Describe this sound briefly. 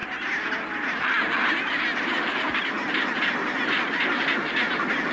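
A large chinstrap penguin breeding colony calling.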